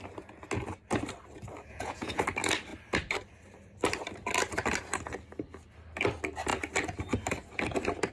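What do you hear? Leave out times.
Hard plastic toy game pieces clicking and clacking as they are handled and fitted into place, many quick irregular clicks.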